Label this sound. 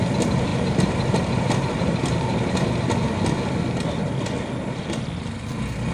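motorbike engine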